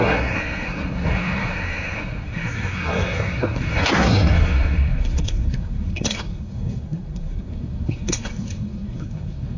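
Heavy steel prison door: a steady buzzing tone sounds for about four seconds, then a loud metallic clang, followed by a few faint clicks.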